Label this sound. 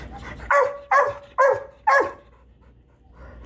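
dog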